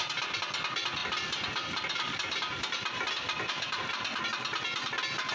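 Two flat metal katakat blades hammered rapidly and in turn on a large flat metal griddle to chop meat: a fast, steady metallic clatter.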